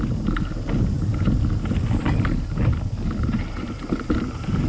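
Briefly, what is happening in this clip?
Bicycle coasting downhill on a dirt singletrack, picked up through a handlebar-mounted GoPro: a steady rumble of tyres over the dirt and the bike rattling.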